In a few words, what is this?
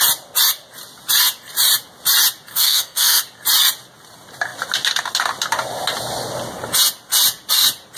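spray can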